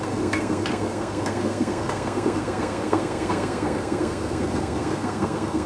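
Cherry jam at a rolling boil in an enamel pot, a steady bubbling with a low hum under it. A metal spoon skimming the foam gives a few light clicks in the first couple of seconds.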